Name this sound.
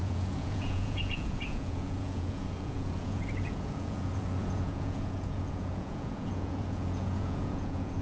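mechanical hum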